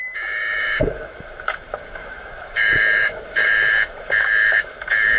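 Underwater referee's buzzer sounding through the pool water: one long blast, then a run of short blasts about two-thirds of a second apart starting about two and a half seconds in, the signal for a stop in play. Sharp clicks and knocks are heard between the blasts.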